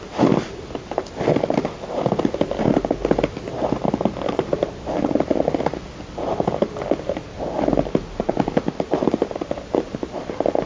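Footsteps crunching in snow, a short crackly crunch about once a second at a slow walking pace.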